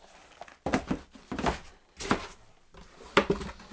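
Cardboard box packaging being handled: about half a dozen knocks and thuds as the stiff inner lid and packing pieces are lifted out and knocked about, the loudest about three and a half seconds in.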